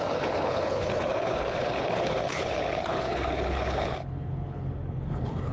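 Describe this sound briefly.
Skateboard sounds.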